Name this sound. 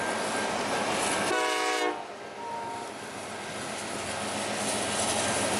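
train horn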